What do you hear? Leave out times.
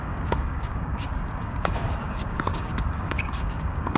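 Tennis singles rally: sharp, irregular knocks of racket strikes and ball bounces, over a steady low rumble.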